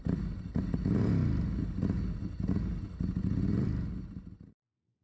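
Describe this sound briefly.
Motorcycle engine revving, its pitch rising and falling repeatedly.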